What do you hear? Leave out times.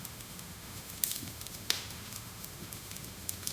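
Wood log fire burning in a fireplace: irregular crackles and sharp pops over a steady low rumble of flame.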